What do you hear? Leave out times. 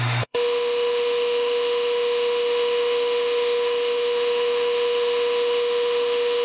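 Metal lathe starting up and running with a steady motor hum while the tool takes a roughing cut on a leadscrew bar.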